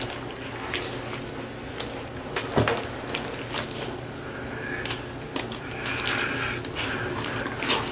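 Thick wet slime making soft squishes and scattered small clicks, with a few sharper clicks about 3 and 8 seconds in.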